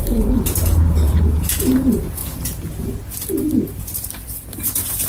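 Feral pigeon cooing three times in short, low coos while being held, with light rustling and clicking of the self-adhesive bandage being pressed onto its body.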